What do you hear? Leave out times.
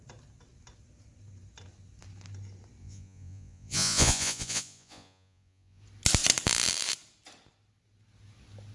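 Welder laying three short tack welds: three bursts of arc crackle.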